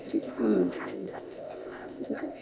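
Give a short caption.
Fancy domestic pigeons cooing continuously in a loft.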